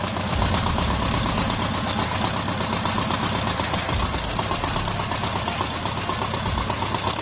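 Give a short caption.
1972 VW Super Beetle's air-cooled flat-four engine idling steadily with its engine lid open. It has sat for a long time and is now running on its own, though its carburettor still needs cleaning.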